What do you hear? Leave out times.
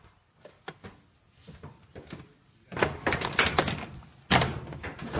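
An elephant bull battering and lifting a car with its tusks.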